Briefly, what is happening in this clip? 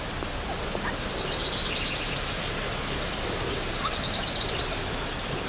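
Steady outdoor background noise with faint bird chirps and a couple of short, rapid high trills.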